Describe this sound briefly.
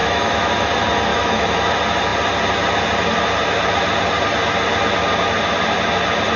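Harrison M400 geared-head lathe running under power while screw-cutting a fine M24x1.5 thread on a long bar: a steady mechanical whine with several held tones from the gears and spindle.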